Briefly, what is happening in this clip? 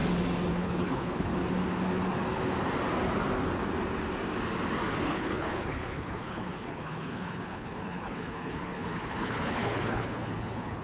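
Street traffic: a city bus and cars pass close by, mixed with the running of streetcars in the tram tracks, in a steady noise that swells a few times as vehicles go by.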